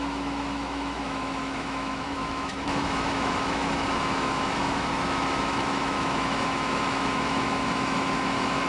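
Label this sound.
tractor engine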